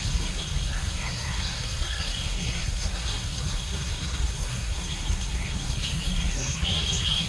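Birds chirping and trilling over a steady low rumble.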